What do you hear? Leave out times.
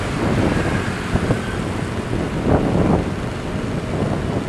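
Wind buffeting the microphone of a motorbike-mounted camera while riding through traffic, with road and engine noise underneath.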